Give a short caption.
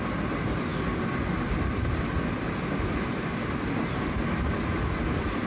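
Ballpoint pen drawing curved lines on ruled notebook paper, its tip scratching across the page over a steady background noise.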